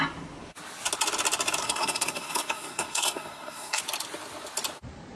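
Drill press chuck being turned by hand to grip the hole saw mandrel's shank: a quick run of clicks for about two seconds, then a few single clicks.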